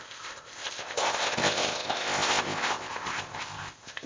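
Brown paper packaging being crumpled and handled: a dense, crackly rustle that builds about a second in and dies away near the end.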